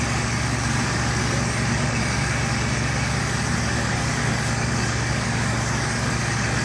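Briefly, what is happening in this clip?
Fire engine's diesel engine running steadily with a constant low hum.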